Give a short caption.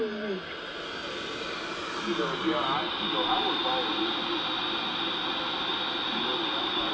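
Single-sideband ham voice traffic on the 80 m band coming out of a Realistic Patrolman-9 portable AM radio's speaker over steady static hiss. A 455 kHz carrier from a bench signal generator, injected at the antenna lead, serves as a beat frequency oscillator, so the sideband voices are demodulated instead of squawking.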